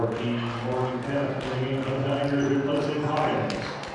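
A low-pitched man's voice in long, drawn-out syllables without clear words, fading out near the end.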